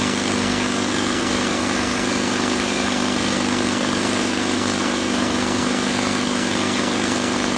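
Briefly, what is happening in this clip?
Caterpillar D2 crawler's engine running steadily, its speed dipping and recovering briefly several times.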